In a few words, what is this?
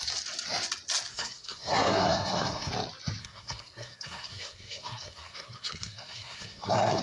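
dog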